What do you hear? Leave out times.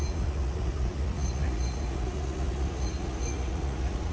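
Train running on the rails: a steady low rumble.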